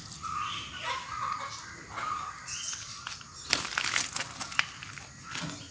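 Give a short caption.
Birds chirping and calling in short scattered notes.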